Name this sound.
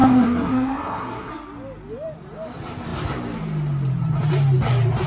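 car engine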